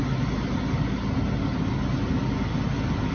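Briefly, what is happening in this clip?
Diesel engine of a crane-equipped boom truck running steadily at a constant speed.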